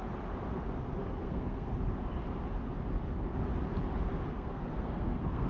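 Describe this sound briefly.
Train crossing the railway bridge.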